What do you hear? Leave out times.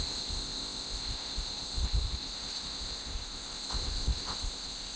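Steady high-pitched chorus of insects such as crickets, with occasional low thumps.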